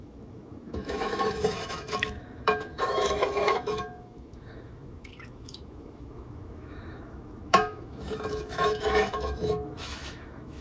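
Metal ladle scraping along the inside and rim of a metal roasting pot while chili oil is skimmed off birria consommé, in several strokes of about a second each, with a sharp clink of ladle against pot about two-thirds of the way through.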